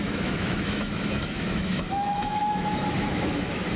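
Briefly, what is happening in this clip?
GWR Castle-class four-cylinder 4-6-0 steam locomotive 4079 Pendennis Castle working a train of carriages past, the running noise of the engine and the carriage wheels clicking over rail joints growing louder as the train draws level.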